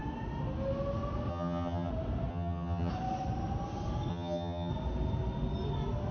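A JR Kyushu 811 series electric train pulls into the platform: a rumble of wheels on rail, with several whining tones that slowly rise in pitch. A few short hisses come about three to four seconds in, and a higher whine joins briefly after them.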